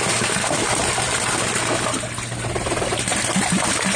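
Ducks bathing in a pond, beating their wings and dipping so the water splashes in a quick, continuous patter, easing off briefly in the middle and picking up again toward the end.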